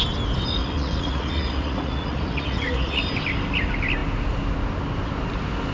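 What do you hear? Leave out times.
Steady low outdoor rumble with a constant hum under it, and small birds chirping in short bursts now and then.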